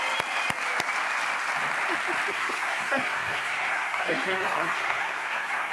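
Studio audience applauding steadily, with a few voices mixed in; the applause dies away near the end.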